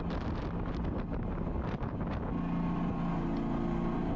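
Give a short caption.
Electric go-kart driving around the track, its motor tone rising and falling with speed, over rushing noise.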